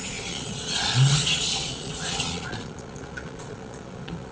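Saucy jjapaghetti noodles being stirred and twirled in a bowl with wooden chopsticks, a wet rubbing that fades after about two seconds. There is a brief low grunt about a second in.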